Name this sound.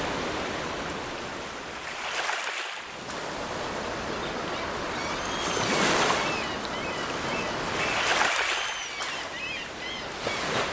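ocean waves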